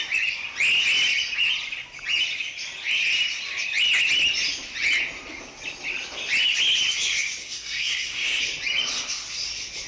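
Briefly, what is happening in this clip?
Budgerigars chattering and warbling in dense, unbroken chirps.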